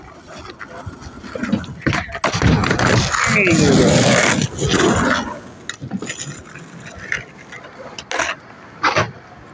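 Skateboard wheels rolling over concrete, growing loud as the board passes close by from about two to five seconds in, then fading. Sharp clacks of boards hitting the concrete and voices are scattered around it.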